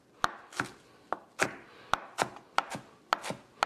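Chef's knife chopping fresh cilantro on a plastic cutting board: about a dozen sharp knocks, roughly three a second and unevenly spaced, as the herb is given a fine chop.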